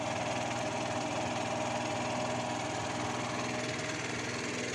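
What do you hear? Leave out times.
Small generator engine on a lift-net fishing platform running at a steady, even pace, powering the lamps over the water.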